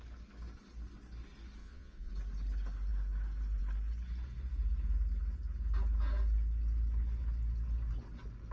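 Petrol trickling out of a clear plastic siphon tube into a plastic jerry can. A louder low rumble sits under it from about two seconds in until near the end.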